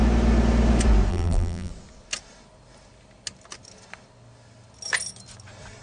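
Nissan Skyline R32 GTS-T's RB25DET engine running, then switched off about a second in, its sound dying away. After it come scattered clicks and keys jangling at the ignition, loudest about four and a half seconds in.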